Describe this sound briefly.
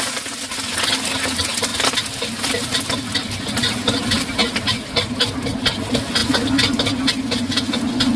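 Stir-frying in a steel wok: steady sizzle of lily bulb petals, broccoli and wood ear mushrooms in hot oil, with a metal spatula scraping and clicking against the wok, over a steady low hum.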